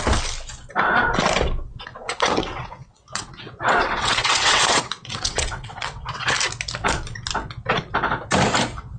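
Cardboard Panini Mosaic Fast Break box being opened and its foil-wrapped card packs pulled out and handled: irregular crinkling rustles with a few light knocks.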